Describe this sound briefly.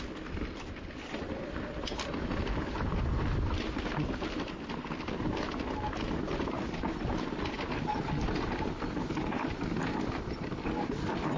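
Santa Cruz Heckler electric mountain bike rattling down a rough trail: a dense, irregular run of knocks and clatter from tyres, suspension and frame over the ground.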